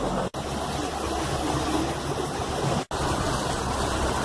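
Steady rush of water and wind past a moving river tour boat, with the boat's motor humming low underneath. The sound cuts out for an instant twice.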